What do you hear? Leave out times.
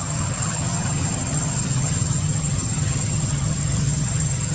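Steady outdoor ambience: a constant high insect drone over a low, even rumble.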